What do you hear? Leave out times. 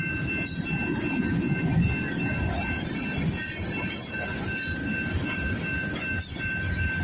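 Freight cars of a long CPKC freight train rolling past at a level crossing: a steady rumble with irregular clacks of wheels over rail joints, and a steady high-pitched tone over it throughout.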